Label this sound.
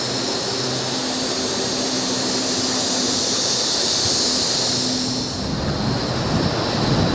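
insects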